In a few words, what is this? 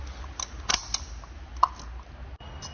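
oil filter cap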